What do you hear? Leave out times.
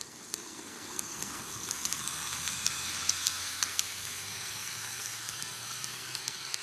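N-gauge model of a Meitetsu EL120 electric locomotive running past on curved track: a hissing whir of its motor and wheels on the rails.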